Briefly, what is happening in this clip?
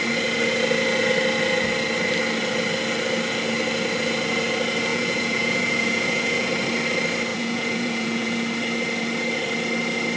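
Electric meat grinder running steadily with a sausage-stuffing tube fitted, forcing ground pork neck into a sausage casing. A constant motor hum with a higher whine above it.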